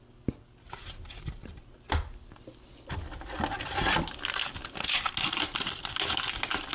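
A few light taps as cards are handled, then from about halfway a 2000 Fleer Tradition card pack's paper wrapper crinkling and tearing as it is ripped open.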